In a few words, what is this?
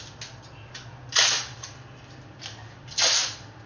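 adhesive tape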